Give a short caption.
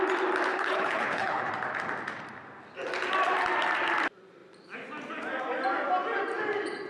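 Live basketball game sound echoing in a gym: a basketball dribbling on the court, with players' and spectators' voices throughout.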